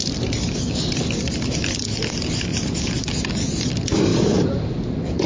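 Aerosol spray paint can hissing in short bursts onto a white board. Near the end come a louder whoosh and sharp flares as the wet paint is set alight.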